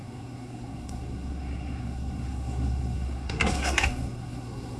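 Steady low electrical hum, with a short cluster of small clicks and scrapes about three and a half seconds in as hand tools are handled over a laptop mainboard.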